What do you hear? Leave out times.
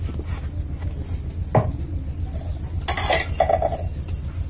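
Cooking oil in a flat iron pan over a wood fire: a quiet start with a few light knocks.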